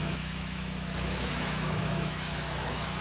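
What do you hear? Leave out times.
Pressure washer running steadily, its water jet hissing against the truck's front, the spray sound swelling and easing as it moves over the surfaces.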